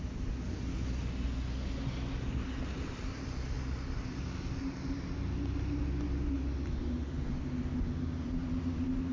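Rain falling on an umbrella overhead, mixed with city traffic on wet roads: a steady hiss of rain and tyres under a vehicle engine's low hum, which grows stronger in the second half.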